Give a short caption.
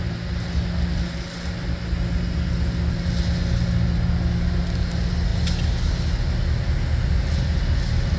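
Norfolk Southern EMD GP60 diesel locomotive, a 16-cylinder two-stroke, approaching and drawing up close, its engine rumble growing steadily louder.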